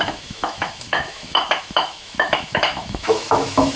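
Quick irregular taps and clatter as chopped onion is knocked off a plastic plate into an electric paella pan. About three seconds in, a hiss of frying comes up as the onion lands in the hot oil and a wooden spoon starts stirring it.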